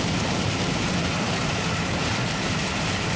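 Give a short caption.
Heavy rain falling on a car, heard from inside the cabin while driving, with steady tyre and road noise from the wet highway.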